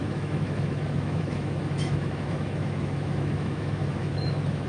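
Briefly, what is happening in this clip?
Indesit IDC8T3 8 kg condenser tumble dryer running mid-cycle: a steady low hum with the drum turning, and a few short clicks and knocks scattered through.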